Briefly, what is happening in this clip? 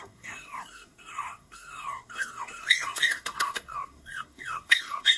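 Several Pomeranian puppies whimpering and whining in short, high, falling cries, often overlapping, with bursts of rapid clicking in between.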